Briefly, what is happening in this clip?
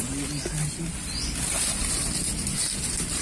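Scraping and rustling of soil, roots and dry leaves as a tree's roots are dug out by hand, with a few sharper scrapes, over a steady high insect buzz.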